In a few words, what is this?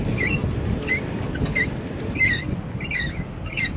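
pulley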